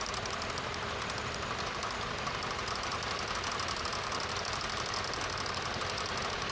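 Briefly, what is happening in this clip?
Tractor engine running steadily under load while it pulls a plough through stubble.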